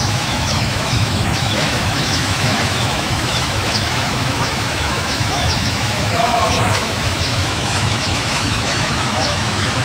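Outdoor ambience: a steady hiss with many short, faint high chirps scattered throughout.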